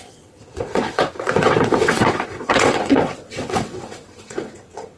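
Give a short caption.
Gift packaging rustling and crinkling as a present is unwrapped by hand: a long stretch of rustling.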